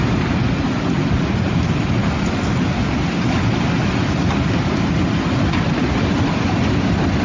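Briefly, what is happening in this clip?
Typhoon wind and heavy rain: a steady low rumble of wind under an even hiss of rain falling on wet corrugated metal roofing.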